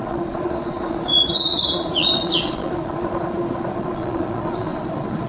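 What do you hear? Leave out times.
Male Narcissus flycatcher singing.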